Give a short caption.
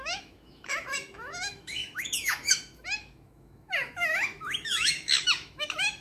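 Rose-ringed (Indian ringneck) parakeet calling in repeated bursts of squawks, chirps and quick whistled glides, with short pauses between the bursts.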